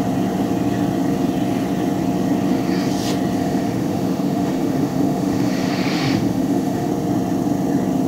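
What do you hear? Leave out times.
Steady low hum made of several tones.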